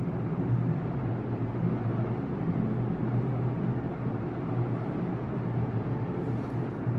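Steady low hum with an even background noise, unchanging throughout, with no separate knocks or clicks standing out.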